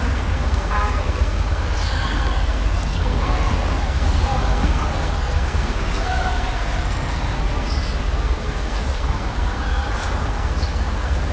Soundscapes > Urban
Tirana Residential amb1
A quiet morning in a residential street in Tirana, Albania. Schoolyard in the background, a neighbour using a grinder nearby, some cars. 2 x Micbooster EM272 mics in AB stereo (+/- 80cm)
albania, ambiance, ambience, city, field-recording, grinder, schoolyard, Shqiptar, tirana, urban